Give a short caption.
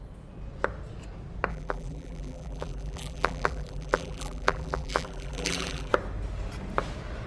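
Chef's knife slicing a carrot on a plastic cutting board.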